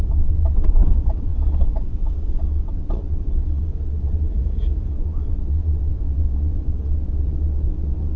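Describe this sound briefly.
Steady low rumble of a car driving, road and engine noise picked up inside the cabin by a dashcam.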